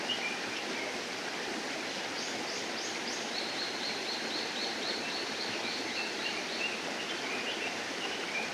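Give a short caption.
A steady rushing, water-like noise carries on throughout.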